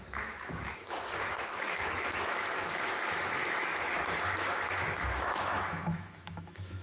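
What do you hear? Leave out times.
Audience applauding.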